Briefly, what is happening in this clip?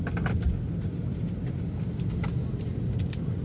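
Steady low hum of an airliner's cabin, heard from inside, with a few light clicks and knocks scattered through it.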